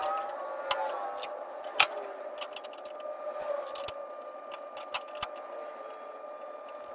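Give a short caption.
Steel dado-stack blades, chippers and shims clinking as they are fitted onto a table saw's arbor: a string of light metallic clicks and taps at irregular intervals.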